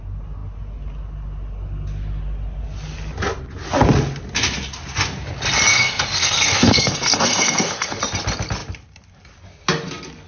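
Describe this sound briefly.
Close-up handling sounds.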